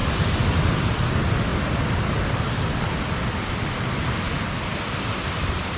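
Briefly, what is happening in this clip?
Steady wash of surf and wind, with a low rumble of wind buffeting the microphone.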